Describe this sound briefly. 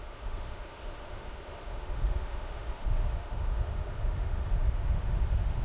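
KC-135R Stratotanker's CFM F108 turbofan engines running on the ground, a steady jet roar.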